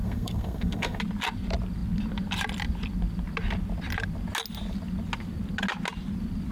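Irregular metallic clicks and clacks of a Smith & Wesson M&P 15-22 pistol being handled to clear a malfunction, as its action is worked by hand. The louder clacks come about one and four seconds in, with a quick cluster near the end.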